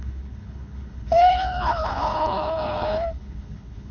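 Newborn baby's cry: one cry about two seconds long, starting a little over a second in, holding a fairly steady pitch with slight wavers.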